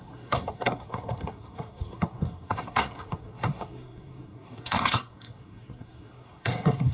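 An irregular run of sharp clicks and clacks from mounting hardware and tools being handled, loudest a little past four and a half seconds in.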